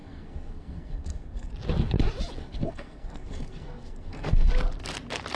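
Handling noise from a camera being moved about and held: low rubbing and rustling with scattered clicks, and two loud thumps about two and a half seconds apart.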